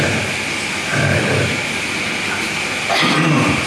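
A pause in a man's talk through a microphone: steady low room noise, with a brief vocal sound from him about three seconds in.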